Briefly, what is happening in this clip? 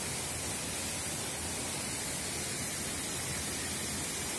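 Waterfall and rapids in heavy flow: a loud, steady rush of white water pouring over rock and churning down a stony creek channel.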